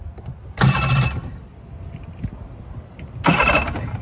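Electric starter of a 2014 Mercury 60 hp four-stroke outboard cranking the engine in two short bursts, each about half a second long and a little over two seconds apart. With the kill-switch lanyard pulled, the engine turns over without firing: it is cranked only to circulate oil before the level is checked.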